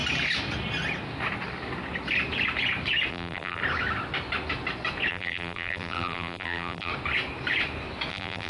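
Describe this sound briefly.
Several caged budgerigars chattering together: a busy, continuous stream of short chirps and warbling notes.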